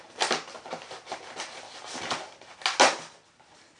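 Brown paper mailer being torn open and rustled by hand, with sharp crackles, the loudest about half a second in and about three seconds in.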